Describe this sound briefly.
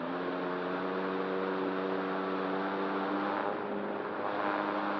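Air rushing past the model glider.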